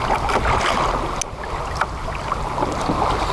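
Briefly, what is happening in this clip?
Wind buffeting the microphone and choppy water slapping against a kayak hull, with scattered sharp clicks and knocks.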